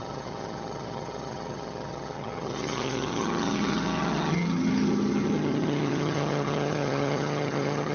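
Kymron YH14 mini excavator's Briggs & Stratton gas engine running steadily at mid throttle. About two and a half seconds in it starts to get louder, and about four and a half seconds in its pitch steps up as it is throttled to full, then holds there.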